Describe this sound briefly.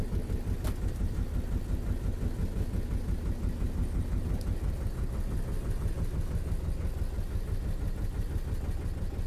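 A fishing boat's engine running steadily, with a fast, even low pulse.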